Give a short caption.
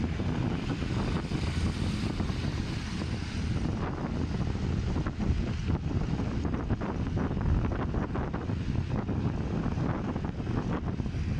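Motorcycle ride at speed: a steady engine drone mixed with wind buffeting the microphone.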